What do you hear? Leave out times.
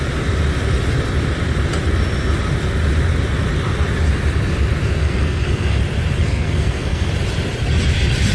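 Freight train rolling past with a steady low rumble and a few faint clicks from the wheels.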